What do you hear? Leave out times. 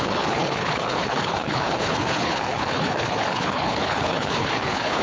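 Small propeller airplane in flight: a loud, steady drone of engine and propeller blended with rushing airflow noise, unchanging throughout.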